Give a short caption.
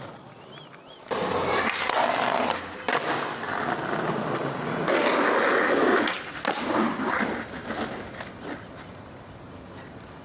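Skateboard wheels rolling on concrete and asphalt, broken by sharp pops and clacks as the board is popped and landed in tricks.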